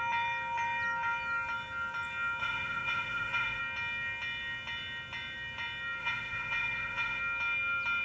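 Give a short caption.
Railroad grade-crossing warning bell ringing continuously in rapid, evenly repeated strikes.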